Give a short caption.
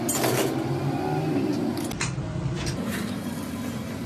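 Chequered steel plate being handled and cut on metal shears: scattered clanks, knocks and scrapes of the sheet against the machines over a steady low mechanical hum.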